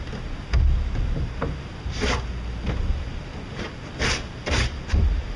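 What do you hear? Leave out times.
Scattered soft thumps and short rustles from a barefoot person moving about on a metal boat deck and handling its fittings.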